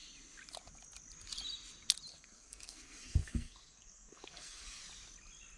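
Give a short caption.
Birds chirping over a steady high insect drone.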